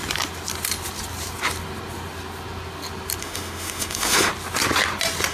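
Handling noise as a lavalier microphone cable is stretched out and measured on a table: scattered small clicks and rustles, sparse in the middle and busier near the end.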